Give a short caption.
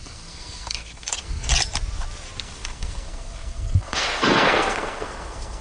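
Shotgun fired at flying ducks.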